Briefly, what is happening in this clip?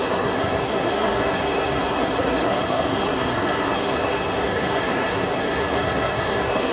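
Helicopter in flight heard from inside the cabin: a steady rush of engine and rotor noise with several steady whining tones on top.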